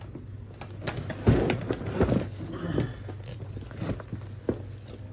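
A hard-shell suitcase being opened and its packed contents handled: scattered clicks and rustling, with a few soft thumps about one and a half seconds in, over a low steady hum.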